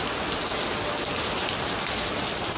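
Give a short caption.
Heavy rain falling steadily on a flooded tiled patio and garden foliage: an even hiss with dense patter of drops hitting standing water.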